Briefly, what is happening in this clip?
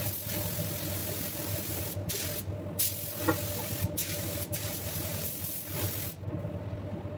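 Compressed-air DeviLbiss gravity-feed spray gun hissing as it sprays clear coat, cutting in and out abruptly several times as the trigger is pulled and released.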